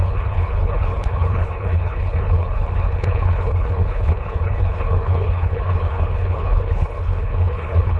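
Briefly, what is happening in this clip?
Heavy, steady wind rumble buffeting a handlebar-mounted action camera's microphone on a road bike at about 25 mph, mixed with tyre and road noise and scattered small clicks.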